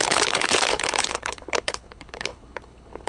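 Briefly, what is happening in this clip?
Clear plastic resealable bags crinkling as a handful of them are shuffled and fanned out in the hands.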